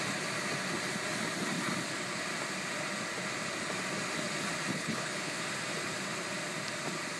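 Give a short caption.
Steady rush of air over a glider in flight, heard inside the cockpit.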